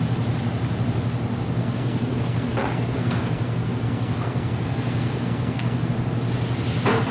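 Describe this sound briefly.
Battered tempura going into a commercial deep fryer, the hot oil sizzling and bubbling loudly.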